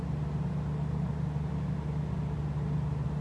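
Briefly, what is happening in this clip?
Steady low background hum with no distinct events: the room's machine noise, running evenly throughout.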